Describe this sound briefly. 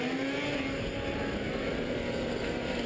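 Snowmobile engine revving up and down again and again as the throttle is worked through the corners, heard from on board the racing sled over a steady rush of noise.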